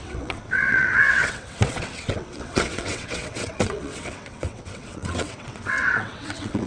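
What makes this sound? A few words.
crow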